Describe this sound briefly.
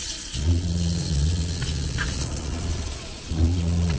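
Water running from a faucet into a stainless steel sink. Under it.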